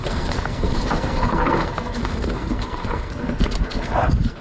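Mountain bike riding down a loamy dirt singletrack: continuous tyre noise and low rumble, with scattered clicks, rattles and knocks from the bike over bumps.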